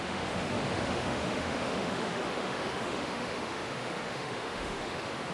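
Steady rushing noise of ocean surf breaking on a sandy beach, mixed with a breeze, with no distinct separate events.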